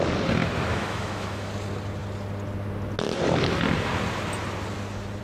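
Weco Jungle Fever 20 mm fire-pot battery firing: a sharp bang at the start and another about three seconds in, each a fanned volley of shots followed by a few smaller pops that die away, over a steady low hum.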